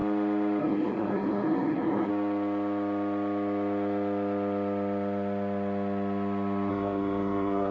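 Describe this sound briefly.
Air raid siren sounding a long, steady wail made of several tones together, slowly sinking in pitch. It is sounding the city's curfew signal.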